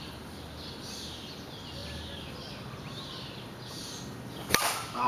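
A bat hitting a pitched ball with one sharp crack about three-quarters of the way in; the hit is a pop-up.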